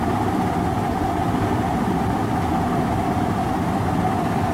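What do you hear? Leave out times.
A steady mechanical hum with one constant mid-pitched tone, unchanging throughout.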